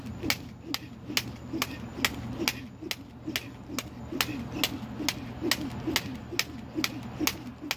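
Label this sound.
jump rope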